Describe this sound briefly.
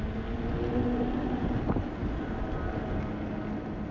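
Zero FXS electric motorcycle's drive whining as it pulls away and rides.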